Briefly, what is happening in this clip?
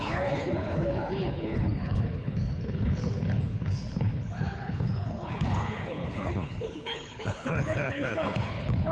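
A basketball being dribbled and bounced on a hardwood gym floor during play, with occasional short high sneaker squeaks and indistinct spectator and player chatter echoing in the hall.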